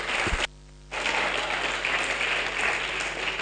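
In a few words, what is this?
audience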